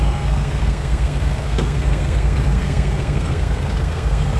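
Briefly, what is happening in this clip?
Scania R520's V8 diesel idling steadily, a low, even running note with no change in engine speed.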